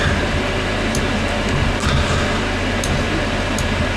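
Computer mouse button clicking four times, a second or so apart, over a faint low hum.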